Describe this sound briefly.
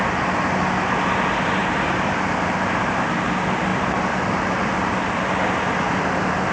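Steady town ambience: an even, distant traffic drone with a constant low hum underneath.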